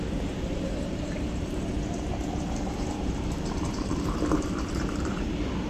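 Water poured in a steady stream into the infuser basket of a glass teapot full of lemon and orange pieces, a continuous splashing fill. The sound cuts off abruptly near the end.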